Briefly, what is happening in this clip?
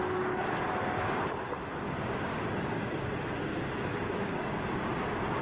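Steady rumble of a passenger train's coaches rolling past on the track, blended with surrounding traffic noise.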